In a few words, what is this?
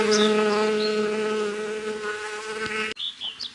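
bee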